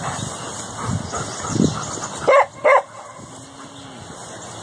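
A dog barking twice, two short loud barks about half a second apart.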